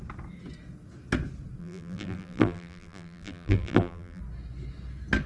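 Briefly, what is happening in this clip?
Irregular knocks and clinks of jackhammer parts being handled and set down during reassembly, about a dozen spread over the stretch, over a low steady hum.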